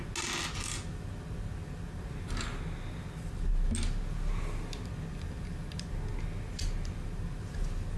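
Plastic Lego pieces clicking and clattering as they are handled, an irregular scatter of short sharp clicks. The loudest come about half a second in and about four seconds in.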